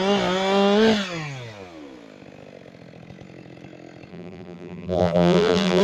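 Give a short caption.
Chainsaw revving up for a series of cuts into a fallen tree, about a dozen in all, dropping back to idle between each.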